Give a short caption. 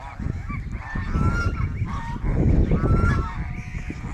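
Domestic geese honking repeatedly.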